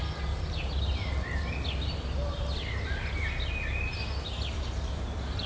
Kirchmöser Ost - village ambience
Kirchmöser, quiet village ambience heard in a garden, kids playing in a distance
(Sony PCM D50, Primo EM272)